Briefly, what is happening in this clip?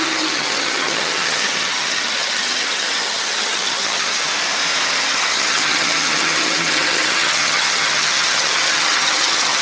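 HO scale model train running past on the layout track, over a steady hiss.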